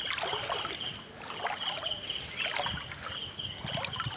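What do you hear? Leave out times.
Floodwater splashing and sloshing in irregular strokes, over an insect's fast pulsing trill that breaks off briefly a few times, and a steady high hiss.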